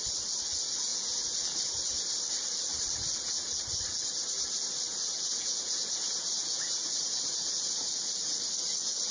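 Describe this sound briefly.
Steady, high-pitched buzzing of an insect chorus with a fast, even pulse.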